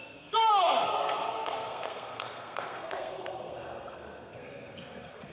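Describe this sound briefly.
Table tennis ball clicking off bats and table during play, with two loud shouts from a player as he wins the points.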